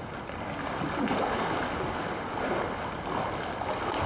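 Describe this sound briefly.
Indoor swimming pool ambience: water lapping and splashing in the lanes under a steady hiss.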